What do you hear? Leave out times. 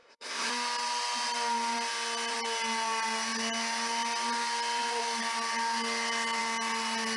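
Electric palm sander running steadily with a constant motor hum while it is worked over a painted cabinet door.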